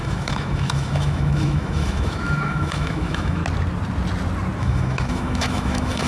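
Baseballs being thrown and caught in gloves: about six sharp smacks of ball into glove, the loudest near the start, about three seconds in and about five seconds in, over a faint low hum.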